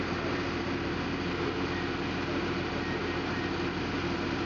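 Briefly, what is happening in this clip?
Fire engine's engine running steadily to drive its pump, mixed with the hiss of the water jet from its roof monitor.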